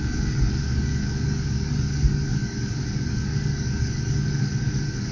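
Cooling fans of GPU crypto-mining rigs running steadily: an even whir with a low hum underneath and a faint steady high whine.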